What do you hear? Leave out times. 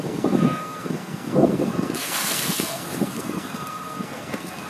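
A bucket of ice water dumped over a person's head.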